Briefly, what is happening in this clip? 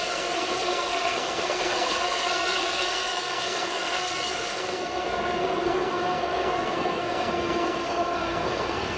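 An Amtrak Coast Starlight passenger train runs past on the coast line.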